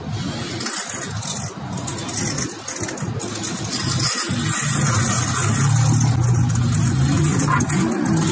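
Thin clear plastic bag crinkling in the hand as glitter is shaken out of it, with a light patter of glitter falling onto the glued surface and the table.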